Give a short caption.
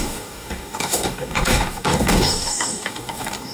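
Scattered footsteps and handling knocks.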